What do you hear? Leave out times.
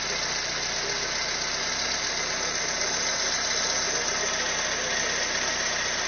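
Fiat Tempra engine idling steadily, heard up close at its Weber carburettor, with a strong steady high hiss over the running.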